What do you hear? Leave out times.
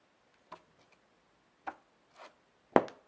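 Glossy pages of a large hardback art book being turned by hand: a few sharp flaps and swishes of paper.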